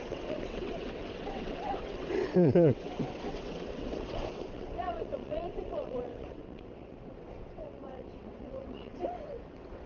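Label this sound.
creek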